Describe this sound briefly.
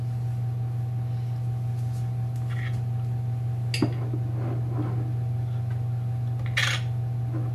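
A few sharp clinks and knocks from a glass sauce jar, its lid and a utensil being handled on a kitchen counter.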